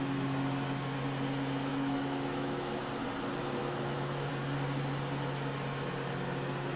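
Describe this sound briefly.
Vintage Hoover Caddy upright vacuum cleaner running steadily as it is pushed back and forth over carpet: a constant motor hum over a rush of air. The hum wavers briefly a few times.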